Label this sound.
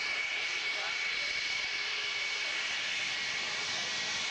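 jet engine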